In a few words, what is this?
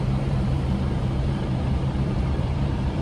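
truck engine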